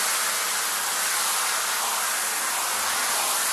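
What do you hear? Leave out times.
Pressure-washer jet spraying onto a wet, soapy rug: a steady hiss of high-pressure water hitting the pile and splashing on the floor.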